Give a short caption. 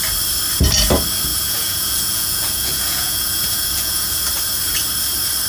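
Cumin seeds, cardamom pods and a bay leaf frying gently in oil in an enamelled cast-iron pot: a faint steady sizzle. Scattered light clicks and taps come as a silicone spatula stirs the spices, mostly in the first two-thirds.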